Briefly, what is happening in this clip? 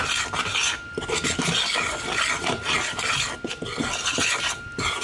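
A metal spoon stirring and scraping a dry flour mixture in a stainless steel bowl: a run of short, uneven scraping strokes of spoon against metal.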